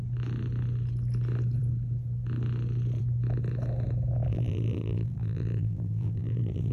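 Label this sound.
cat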